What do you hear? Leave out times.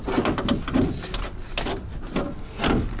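Steel window regulator clanking and scraping against the inside of a car door shell as it is rotated by hand to line its studs up with the mounting holes.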